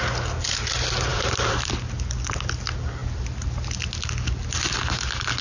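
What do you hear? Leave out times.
Small plastic parts bag crinkling as it is handled in the fingers.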